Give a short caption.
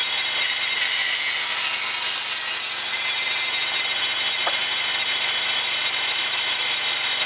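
Logosol band sawmill running steadily on its engine while its band blade cuts points on square larch fence posts pushed through by hand. The cutting note shifts now and then as the wood is fed into the blade.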